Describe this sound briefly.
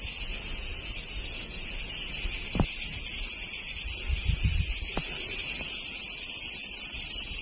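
A steady, high-pitched chorus of buzzing insects, with brief low rumbles of wind on the microphone now and then.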